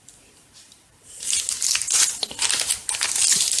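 Crinkling and rustling of the clear plastic packaging on sheets of alphabet stickers as they are handled and swapped, starting after about a second of near silence.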